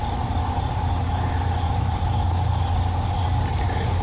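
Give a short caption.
Fedelcode Type Mach 7 electromechanical siren on a 3-minute full alert, holding a steady tone over a low motor rumble.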